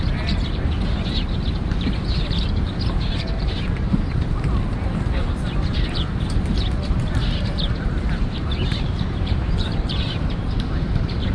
台大醉月湖, Da’an Dist., Taipei City - Many sparrows
At the university, Bird sounds, Goose calls, Many sparrows